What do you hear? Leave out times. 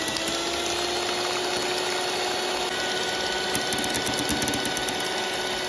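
Electric hand mixer switching on and running steadily, its twin wire beaters whisking egg yolks and sugar in a glass bowl.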